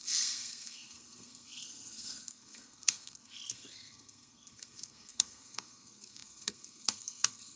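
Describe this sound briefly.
Metal spoon stirring flour and water into a thick batter in a ceramic bowl: frequent sharp clinks of the spoon against the bowl.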